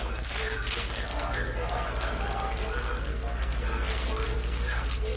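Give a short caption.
Trading cards handled and flipped through by hand.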